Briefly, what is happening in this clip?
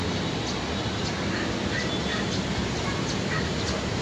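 Steady outdoor background rumble of wind and distant city noise.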